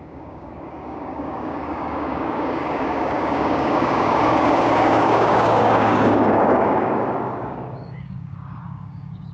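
Ferrari sports car driving past: the engine and tyre noise build steadily over several seconds, peak as it goes by about five to six seconds in, then fade quickly.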